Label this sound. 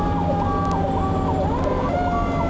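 siren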